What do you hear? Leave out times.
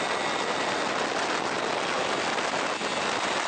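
Steady wind rush and engine noise from riding a moped, with a faint steady whine over it; the video cuts in and out abruptly.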